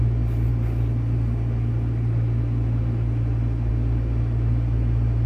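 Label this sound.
hum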